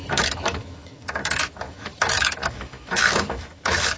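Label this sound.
ratchet wrench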